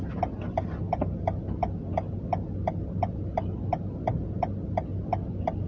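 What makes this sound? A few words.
car indicator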